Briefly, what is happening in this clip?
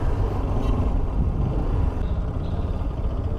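Motorcycle engine running at low speed, with wind and road noise, heard from the rider's seat.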